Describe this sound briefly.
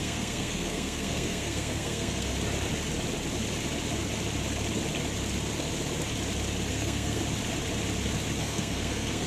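Steady rushing of river water flowing with a strong current, an even unbroken noise with no distinct events.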